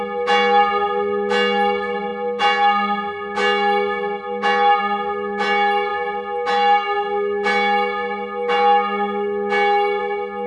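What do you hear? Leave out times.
A 1948 Petit & Fritsen bronze church bell swung on a straight axle.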